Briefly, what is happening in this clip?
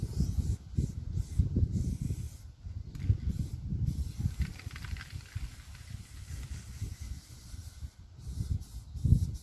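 Aerosol spray-paint cans hissing in bursts of varying length as the paint is laid on, with short pauses between strokes.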